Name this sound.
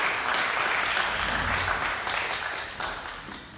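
audience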